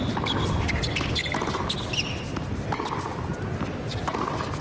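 Tennis rally on a hard court: racquet strikes on the ball, about four sharp pops roughly every second and a quarter, over a steady background of stadium noise.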